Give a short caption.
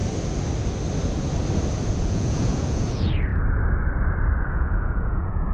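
Heavy sea surf breaking on rocks, with strong wind buffeting the microphone: a loud, steady rush.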